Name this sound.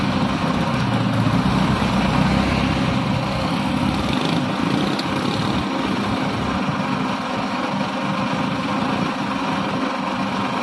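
truck engine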